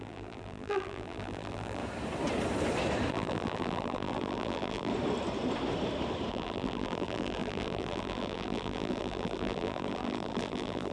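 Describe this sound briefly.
Narrow-gauge steam tank locomotive 99 1734 running with a passenger train, its exhaust puffing steadily.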